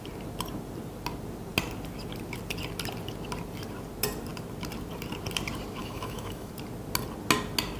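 Metal spoon stirring a thick mayonnaise-and-citrus dressing in a glass bowl: quiet wet scraping with scattered light clicks of the spoon against the glass.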